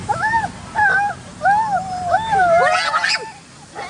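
Baby pigtail macaque calling: a run of about five arching coo calls, rising and falling in pitch, then a short harsher cry about three seconds in.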